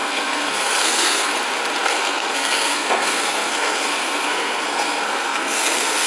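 Pieces of beef tripe (mino) sizzling on a wire-mesh grill: a steady hiss that swells now and then, with a few light clicks of metal tongs against the grill.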